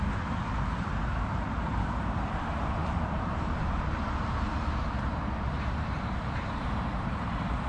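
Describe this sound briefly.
Steady road traffic noise with a continuous low rumble and no distinct events.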